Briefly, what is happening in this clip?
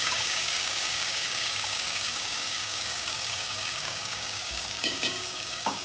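Wet green chilli, garlic and cumin paste sizzling in hot oil in an aluminium pot, the sizzle slowly dying down as the paste starts to fry.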